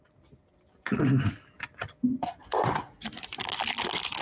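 Foil wrapper of a Panini Prizm football card pack being torn open by hand: brief handling noise about a second in, then dense crinkling and crackling of the wrapper from about three seconds in.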